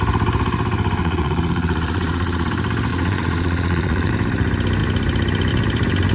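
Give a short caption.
Kubota single-cylinder diesel engine on a two-wheel walking tractor, running steadily under load while the tractor pulls a disc plough through dry soil.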